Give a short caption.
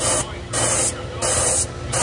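Airbrush spraying paint in short bursts of hiss.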